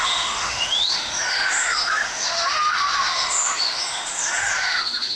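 Birds calling outdoors: a series of repeated lower, arched calls, with quick runs of high notes and, about five seconds in, a rapid high trill. A couple of sharp clicks come near the end.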